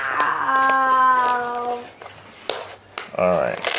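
A voice holds one drawn-out, slightly falling note, then three sharp clicks follow in the second half: the ratchet strap buckle of a Peloton cycling shoe being worked.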